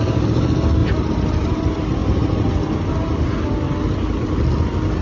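Steady rumble of street traffic, vehicle engines running on the road.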